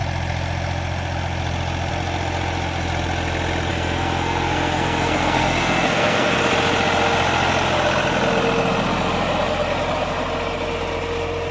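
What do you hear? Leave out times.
Fiat 480 tractor's three-cylinder diesel engine running steadily under load as its blade pushes soil.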